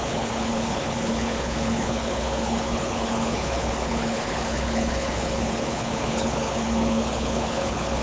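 Steady mechanical hum over a low rumble, even and unchanging, of the kind made by a ventilation fan or machinery running behind glass.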